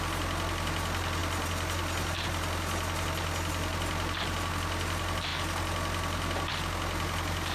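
Engine of a small drilling rig running steadily with a low hum, with five short sharp scrapes or knocks as a worker's bar strikes soil on the auger.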